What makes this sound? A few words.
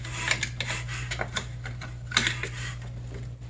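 hand tools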